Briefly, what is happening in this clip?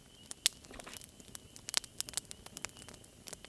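Wood campfire crackling.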